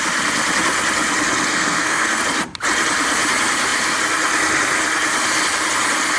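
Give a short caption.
Power drill running steadily as its bit grinds through the thick glass of a bottle, cooled by water held in a putty dam.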